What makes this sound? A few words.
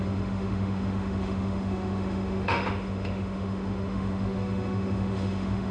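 machine hum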